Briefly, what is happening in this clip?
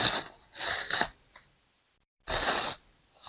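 Clear plastic cling-film wrapping crinkling and tearing as it is pulled off a small plant pot, in a run of short bursts with brief gaps between.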